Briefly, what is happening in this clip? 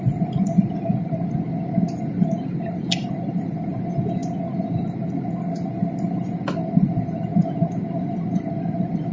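Steady low drone of a jet airliner's engines and airflow heard inside the passenger cabin while descending to land, with a few faint scattered clicks.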